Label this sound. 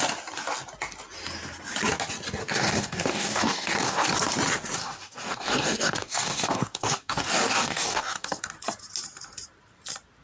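cardboard box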